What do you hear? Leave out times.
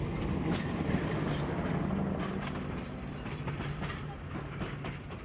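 Old TGR diesel locomotive hauling passenger carriages past at close range: its engine drone grows louder.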